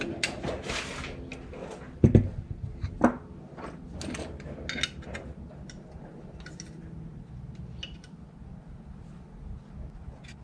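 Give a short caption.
Small metal parts and hand tools clinking, tapping and scraping as throttle bodies are assembled by hand.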